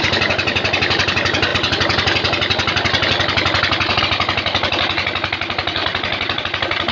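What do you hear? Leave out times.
25 hp Petter diesel engine running steadily under load, driving a tubewell water pump, with an even, fast firing beat.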